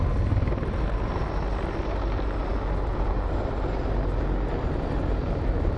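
Mi-26T2 heavy-lift helicopter flying past close overhead. Its eight-blade main rotor and twin turboshaft engines make a loud, steady noise, heaviest in the low end.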